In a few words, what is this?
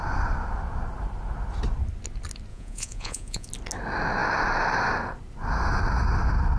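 breathing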